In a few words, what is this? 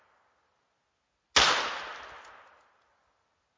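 pistol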